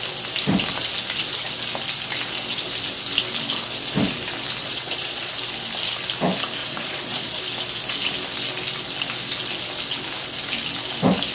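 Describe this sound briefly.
Oil sizzling steadily around two breaded chicken cordon bleu rolls deep-frying in a pan over low heat, with an occasional small pop or crackle.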